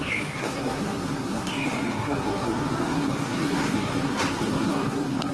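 Steady outdoor background hum with two short, high calls that slide downward, about a second and a half apart near the start.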